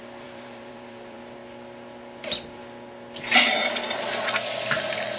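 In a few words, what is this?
toilet fill valve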